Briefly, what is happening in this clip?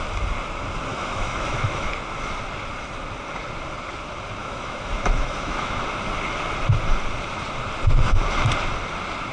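Whitewater rapids rushing and churning around a kayak, heard from a head-mounted camera, with irregular low thumps of splashing water and wind buffeting the microphone.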